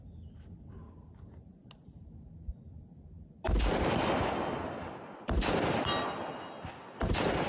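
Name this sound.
rifle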